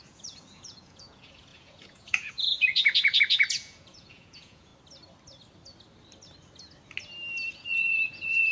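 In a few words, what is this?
bird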